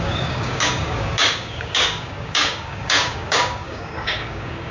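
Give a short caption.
Sharp metal-on-metal clinks from a tool working a bolt on the motorcycle's headlight bracket.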